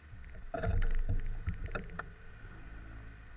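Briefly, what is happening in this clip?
Low rumble of passing road traffic.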